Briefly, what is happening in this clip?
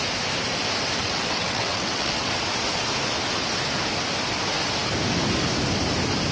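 Waterfall and white-water rapids rushing steadily.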